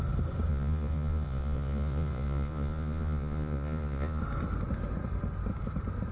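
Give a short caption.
Small engines of railway motorcars (track speeders) running steadily with a fast, even putter as the cars pull away along the rails.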